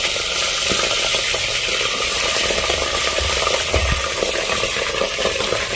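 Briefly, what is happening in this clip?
Raw mutton pieces sizzling steadily in hot oil in an aluminium pressure cooker, just added to the pan. A perforated steel skimmer stirs them, scraping and clinking against the pot now and then.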